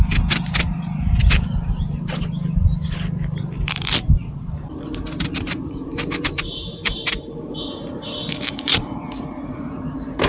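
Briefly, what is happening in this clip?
A sickle blade cutting and scraping a green banana leaf stalk: irregular sharp clicks and crunches as the blade bites into the fibrous stalk.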